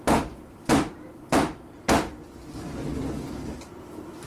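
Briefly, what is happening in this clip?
Soap mold full of freshly swirled cold process soap batter being tapped down on a table.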